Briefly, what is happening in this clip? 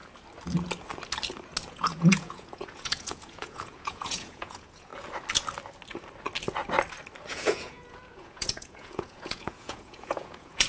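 Close-miked eating: irregular crisp crunching and chewing as two people bite into crispy deep-fried pork and fried chicken by hand.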